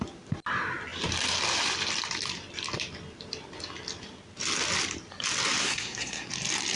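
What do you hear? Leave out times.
Plastic packaging crinkling and rustling in irregular bursts, with cardboard box flaps being shifted, as wrapped items are handled and pulled out of a box.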